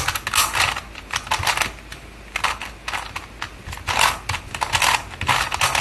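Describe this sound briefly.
Plastic layers of a Crazy 3x3 Plus Mars puzzle cube clicking as they are turned in quick irregular runs.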